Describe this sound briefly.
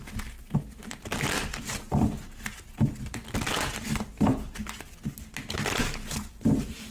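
A deck of Kipper cards being shuffled by hand.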